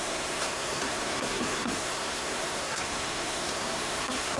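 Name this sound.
car controller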